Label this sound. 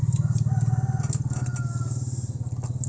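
engine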